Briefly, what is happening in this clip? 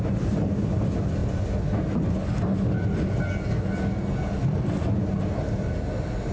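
Narrow-gauge Yokkaichi Asunarou Railway electric train running along the track, heard from inside the cab: a steady motor and gear hum over the rumble of wheels on rail.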